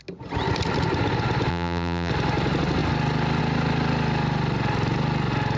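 Petrol lawn mower engine running at a steady speed, its note getting a little fuller about halfway through.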